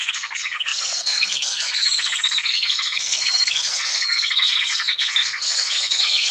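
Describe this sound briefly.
Many small birds calling at once: a dense, unbroken chatter of overlapping chirps, rapid trills and squeaky calls. It is a lure recording (suara pikat) for drawing small birds in.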